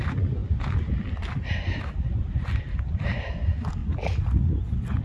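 Wind rumbling on a phone microphone, with footsteps crunching on a dry grass and gravel verge at walking pace.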